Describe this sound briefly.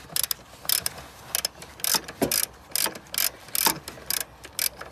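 Ratchet wrench with a 12 mm socket clicking in short irregular runs as the bolts holding a hybrid battery pack to the chassis are tightened.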